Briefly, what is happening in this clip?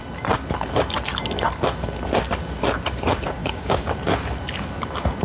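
A person chewing crunchy food close to the microphone: many sharp crunches in quick succession.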